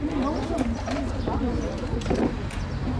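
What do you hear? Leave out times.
Indistinct voices of people talking in the background.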